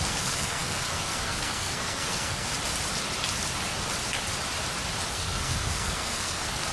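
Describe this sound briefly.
Steady rain falling and pattering on hard surfaces, an even hiss.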